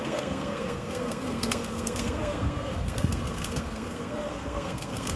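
Truck-mounted borewell drilling rig running, its engine giving a steady drone with irregular clicks and a few louder knocks about halfway through and near the end.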